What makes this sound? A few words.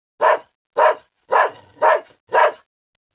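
dog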